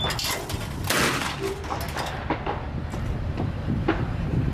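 A single gunshot about a second in, with a short tail after it, among a few lighter clicks over a steady low rumble.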